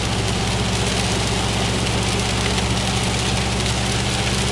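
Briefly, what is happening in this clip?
Rain hissing and pattering on a car's windscreen, over the steady low drone of the car's engine and road noise heard inside the cabin.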